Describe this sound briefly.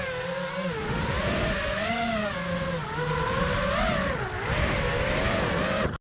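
The brushless motors and propellers of a 5-inch FPV racing quadcopter (T-Motor 2207 motors) whine in flight, the pitch rising and falling constantly with the throttle.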